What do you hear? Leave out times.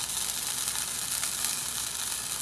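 Bánh khọt batter sizzling in the hot cups of a cast-iron pan as more batter is ladled in to top the fillings, a steady frying hiss.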